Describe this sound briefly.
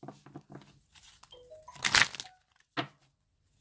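Oracle cards being shuffled by hand: a couple of short rustling shuffles.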